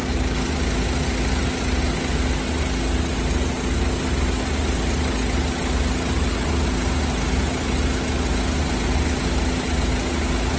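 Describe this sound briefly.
Northern Ireland Railways Class 3000 diesel multiple unit idling while stopped at the platform: a steady low engine drone with a constant hum.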